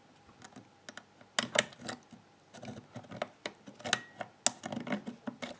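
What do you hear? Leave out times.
Steel lock picks clicking and scraping inside an old ERA two-lever padlock as the levers are lifted and the bolt is pushed back to pick the lock closed. The clicks are small, irregular and come in scattered clusters.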